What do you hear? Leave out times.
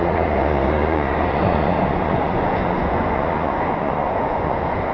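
Street traffic and wind noise heard from a bicycle helmet camera while riding: a steady rumble of passing vehicles.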